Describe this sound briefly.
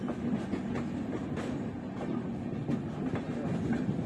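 Passenger train running at speed, heard from an open coach door: a steady wheel-and-rail rumble with a fast, uneven clickety-clack of wheels over rail joints and points, while an express passes close by on the next track.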